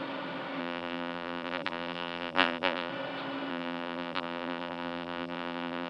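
Cisco Catalyst 5509 switch chassis humming steadily from its running cooling fans, while a line module is hot-swapped into a slot: a few clicks and knocks of the card's metal against the chassis, the loudest about two and a half seconds in.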